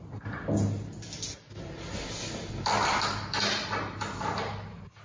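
Irregular knocks and clatter of flat-pack bed parts being handled and fitted together during assembly. The sharpest knock comes about three seconds in.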